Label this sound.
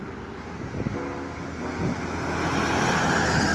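truck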